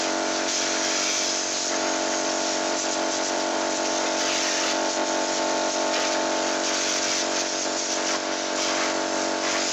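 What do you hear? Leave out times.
Compressed-air blow gun hissing loudly and almost without pause as it blasts dust out of an open desktop PC case, surging and easing as the nozzle is moved, over a steady hum.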